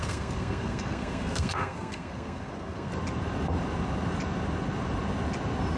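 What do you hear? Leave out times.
A chef's knife cutting spring onions on a wooden cutting board: a few separate knocks of the blade on the wood.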